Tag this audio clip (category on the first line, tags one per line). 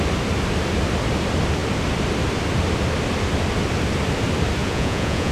Sound effects > Natural elements and explosions
Albi
France
FR-AV2
hand-held
Mono
morning
water